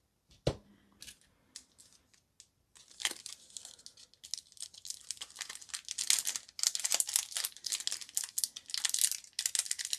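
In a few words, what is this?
foil wrapper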